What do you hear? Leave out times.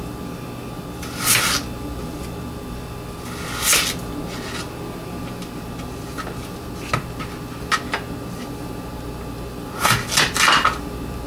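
Kitchen knife chopping through a peeled Korean radish onto a plastic cutting board.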